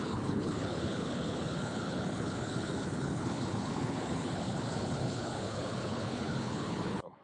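Propane roofing torch burning with a loud, steady rushing noise as it heats the underside of a torch-down membrane roll being unrolled. The noise cuts off abruptly near the end.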